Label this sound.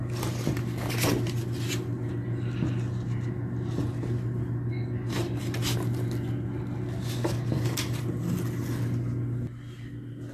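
machine hum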